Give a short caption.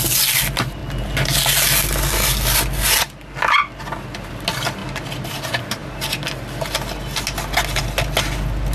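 Plastic and card retail packaging of a Zippo fuel canister crinkling and tearing as it is pulled open by hand, in irregular bursts of crackle and rustle with quieter pauses between.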